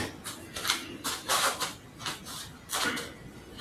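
Soft footsteps shuffling on a floor mat as a person turns and walks a few steps: about six faint, short scuffs.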